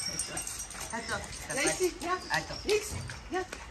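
A dog giving a quick run of short, high whines and yips, about eight in under three seconds, starting about a second in.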